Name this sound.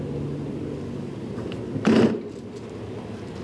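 storage door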